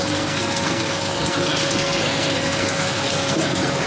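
Aquarium water pump running with a steady rush of moving water and a faint, even hum.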